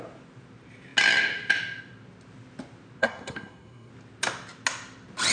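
Kitchenware being handled around a food processor: about seven sharp clicks and knocks, two of them about one and a half seconds in ringing briefly like a clink. The food processor's motor starts right at the very end.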